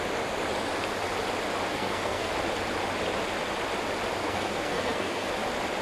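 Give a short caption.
Shallow creek water rushing steadily over rocks in a fast riffle.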